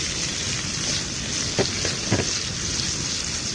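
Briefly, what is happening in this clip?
Bacon, onion and tomato frying in butter in a pan on a burning log candle (Swedish fire torch): a steady sizzle.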